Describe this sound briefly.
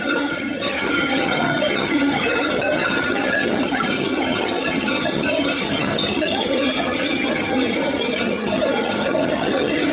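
Many cowbells jangling continuously and unevenly as a procession of children walks with them, rung in the Chalandamarz custom to drive out winter.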